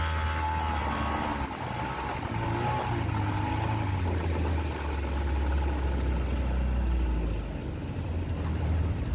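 A small boat's motor running under way, with a low steady hum that drops a little in pitch about halfway through.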